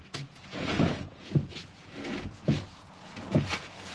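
Wooden slatted bed base of a pull-out campervan couch being dragged forward, giving five or so sharp knocks and thumps spread about a second apart.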